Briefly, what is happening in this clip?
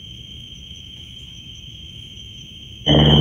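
Crickets singing in a faint, steady high trill.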